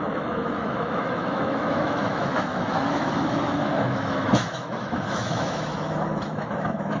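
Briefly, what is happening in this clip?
Heavy truck engine running under a steady rushing noise.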